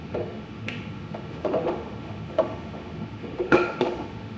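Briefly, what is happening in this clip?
A blender jar knocking and clinking against the rim of a glass mason jar as thick smoothie is shaken out of it. A steady low hum comes first.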